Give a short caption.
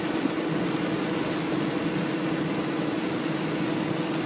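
Truck-mounted water-well drilling rig running with a steady hum, over the rushing of foamy water gushing out of a freshly drilled borehole.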